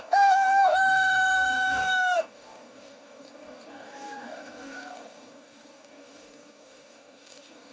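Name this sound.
rooster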